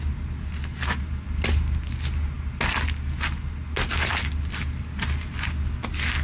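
Pumpkin flesh, rind and seeds being crushed underfoot by hard-soled loafers: a run of crunches and crackles with three sharp cracks, about two, three and a half and nearly four seconds in. A steady low hum runs underneath.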